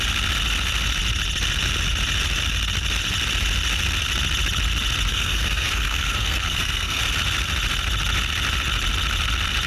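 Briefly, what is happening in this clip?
Helicopter in flight: a steady, loud mix of rotor and engine noise, with heavy wind rumble on the camera's microphone.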